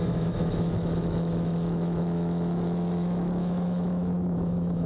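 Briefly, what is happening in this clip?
Nissan 240SX race car's engine running hard at high revs, heard from inside the car.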